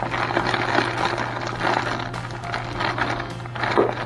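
Small plastic parts bags rustling and crinkling as they are handled, with a sharp click about four seconds in, over a low steady hum.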